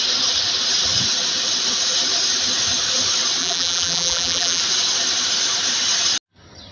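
Steady loud hiss that cuts off suddenly about six seconds in.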